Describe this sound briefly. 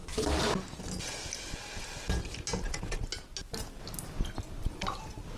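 Cooking sounds of spoons and chopsticks knocking and scraping against a steel saucepan and bowls, with stirring.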